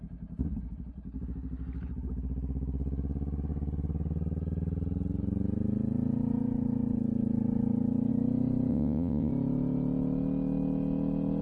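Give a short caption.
Kawasaki Ninja 400's parallel-twin engine and exhaust at low riding speed.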